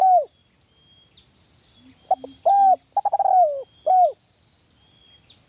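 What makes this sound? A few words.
dove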